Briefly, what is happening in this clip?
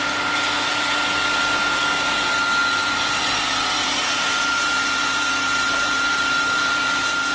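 CNC cutting machine running.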